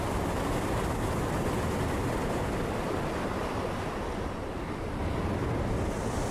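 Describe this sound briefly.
Ocean surf washing onto a beach: a steady rushing noise that swells and eases gently.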